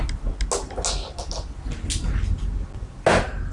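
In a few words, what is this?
handling noise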